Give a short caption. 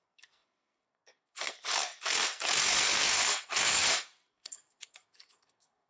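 Milwaukee M12 Fuel cordless hydraulic impact driver hammering on the threaded rod of a strut spring compressor, tightening it to compress a front coil spring. It runs in three short bursts.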